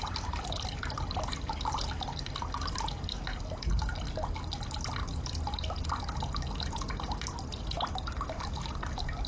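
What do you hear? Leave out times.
Water dripping and trickling steadily, many small drips one after another over a low rumble.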